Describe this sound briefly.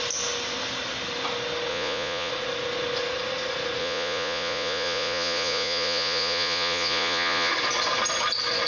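AutoDrill two-axis drilling machine's spindle motor running with a steady whine.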